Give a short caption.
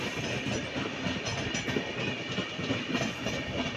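Indian Railways passenger coaches rolling past close by, a continuous rumble with the wheels clicking over the rail joints.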